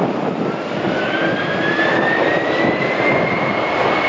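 Jet airliner engines: a whine rising steadily in pitch over a broad, steady rush.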